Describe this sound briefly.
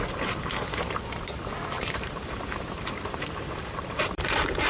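A spoon clicking and tapping against a metal strainer as tamarind is pressed through it over a simmering pot, with a low steady rumble underneath.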